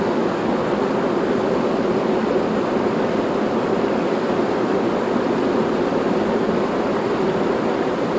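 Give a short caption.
Rain-swollen river water pouring over a low concrete dam: a steady, loud rush of water with no breaks.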